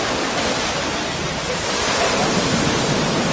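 Ocean surf breaking and washing up a sandy beach: a steady, dense rush of foaming water around waders' legs.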